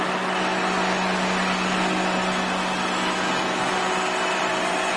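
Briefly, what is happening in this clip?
Three-axis deep-hole gundrilling machine running: a steady mechanical hum with a constant tone over an even hiss, unchanging throughout.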